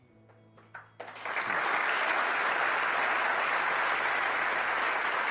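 Studio audience applauding: after a brief hush the clapping starts about a second in, swells quickly and carries on steadily.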